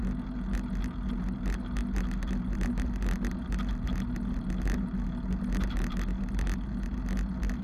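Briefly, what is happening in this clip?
Noise of a bicycle being ridden: a steady low rumble with frequent rattles and clicks.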